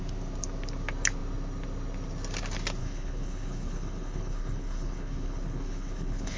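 Steady low rumble inside a car's cabin with the engine running, with a few light clicks and taps about a second in and again near the three-second mark.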